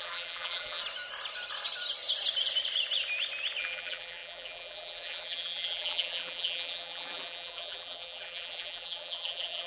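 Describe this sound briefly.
Songbirds singing.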